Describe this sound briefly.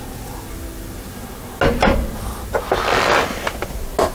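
Beer glass and bottle being handled on a desk: a few sharp clicks and knocks.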